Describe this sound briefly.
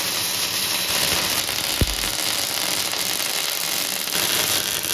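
Electric arc welding a run along a new steel wear edge on a loader bucket.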